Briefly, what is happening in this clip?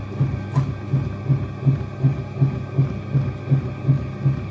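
Potter's wheel running.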